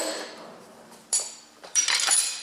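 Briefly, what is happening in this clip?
Hammer tapping a steel punch to drive a pin deeper into a Ferguson FE35 tractor's draft-control linkage.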